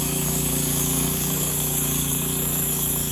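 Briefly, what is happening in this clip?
Wood-Mizer LT30 band sawmill running, its engine holding a steady note while the blade saws through a red oak log. The sound comes in three spliced stretches.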